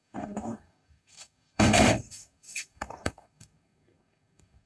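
A pan lid handled with a cloth as it is lifted off a cast-iron skillet: a short rub, a loud clatter about two seconds in, then a few light knocks.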